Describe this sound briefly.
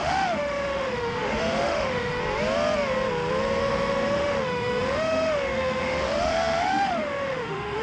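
FPV quadcopter's brushless motors whining, the pitch rising and falling again and again with the throttle.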